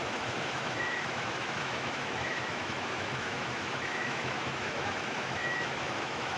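Steady rushing of river water flowing over rocks. A short high tone repeats about every second and a half.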